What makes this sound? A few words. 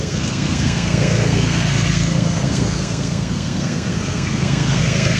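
vehicle engine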